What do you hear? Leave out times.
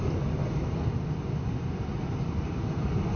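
Steady low roar of engine and airflow noise in a Boeing 747-400's cabin in flight.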